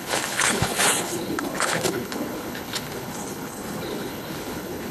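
A handful of sharp clicks and knocks from handling in the first two seconds, then faint bird chirps in the background.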